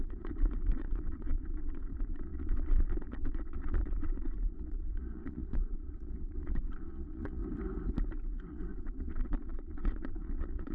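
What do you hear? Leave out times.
Steady rumble and wind buffeting on the microphone of a camera carried on a mountain bike riding fast along a rough, muddy dirt forest track, with a few brief knocks from the bumps.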